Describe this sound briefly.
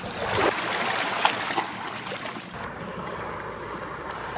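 Shallow sea water lapping and sloshing against shoreline rocks, with small splashes and clicks.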